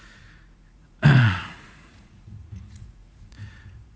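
A man's sigh, close on the microphone, about a second in: a voiced out-breath that falls in pitch, after a faint in-breath. After it come only faint small rustles from papers at the pulpit.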